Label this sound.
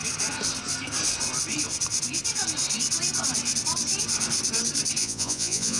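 pencil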